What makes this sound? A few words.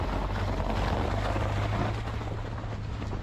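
waterfall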